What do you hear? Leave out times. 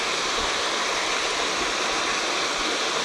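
Steady rush of running water, an even hiss that holds unchanged throughout.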